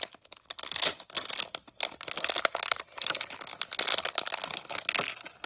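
Shiny plastic LEGO minifigure blind bag being crinkled and torn open by hand: an irregular run of crackles and rustles.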